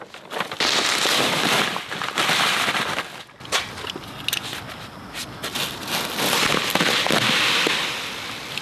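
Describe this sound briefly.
Dry granules pouring out of bags into a plastic spreader hopper, a long rattling hiss in several separate pours, with bags crinkling and rustling between them.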